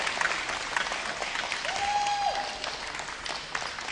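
Audience applauding in a large hall: faint, scattered clapping. A short held tone is heard about two seconds in.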